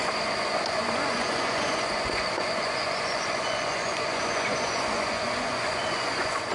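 Insects trilling steadily at one high pitch over a lower, steady drone, with a few faint chirps and a couple of sharp clicks, the loudest about two and a half seconds in. The sound starts to fade near the end.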